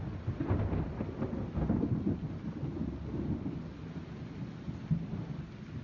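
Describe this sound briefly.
Thunder rumbling over steady rain.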